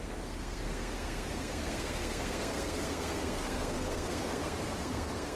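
A steady rushing noise with no tune or rhythm, swelling to its loudest about halfway through and then easing off.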